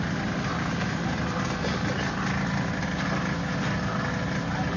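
Steady drone of a small engine running, with a light hiss of hot oil in a deep fryer over it.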